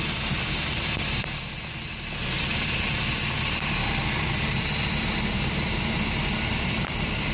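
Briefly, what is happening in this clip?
A twin-turbine AgustaWestland AW139 helicopter running on the ground with its rotors turning: a steady turbine hiss over the rapid low beat of the main rotor.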